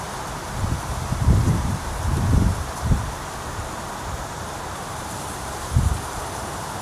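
Outdoor background hiss with a few short, low rumbles of wind buffeting the microphone: a cluster about a half to three seconds in and one more near the end.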